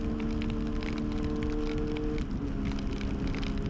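Yamaha FZ6 Fazer's 600 cc inline-four engine running at steady revs over road and wind noise. Its note drops to a lower steady pitch about two and a half seconds in.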